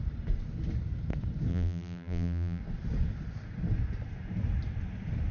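Container freight train's wagons rolling past on the rails, a steady low rumble with faint clicks from the wheels, mixed with wind buffeting the microphone.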